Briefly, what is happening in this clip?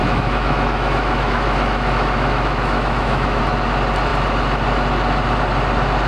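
Mobile crane's engine running steadily: a constant drone with a steady whine above it.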